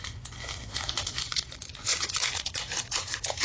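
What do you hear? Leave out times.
Plastic sauce sachets from a pack of Samyang spicy noodles crinkling as they are handled.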